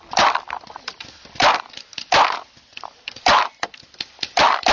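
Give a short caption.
Paintball markers firing during a game: a string of sharp, irregular pops.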